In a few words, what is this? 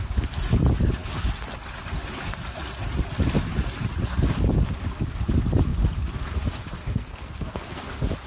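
wind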